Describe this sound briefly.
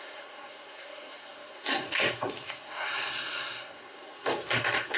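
Billiard balls clacking on an outdoor pool table: the cue striking the cue ball and balls knocking into each other and the rails.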